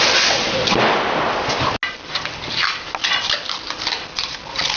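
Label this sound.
firework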